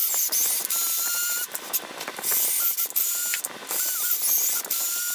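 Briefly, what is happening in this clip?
Cordless drill boring 5 mm tapping holes for M6 into the cast-iron base of a mini mill column. It runs in several short stretches with brief breaks between them, its motor whining faintly over the cutting noise.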